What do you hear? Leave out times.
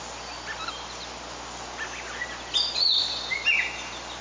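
Several small birds singing and calling: clusters of short, high chirps and trills with brief pauses between them, over a faint outdoor background.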